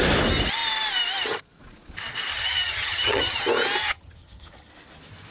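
Cordless drill running faintly in two short runs, its whine wavering up and down in pitch as the trigger is worked while it drills rivet holes in the van door's sheet steel; near silence after.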